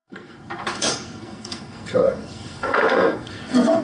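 Handling noises of tools and fixture parts on a table. A sharp click comes about a second in, a softer knock near two seconds, and the loudest clatter about three seconds in.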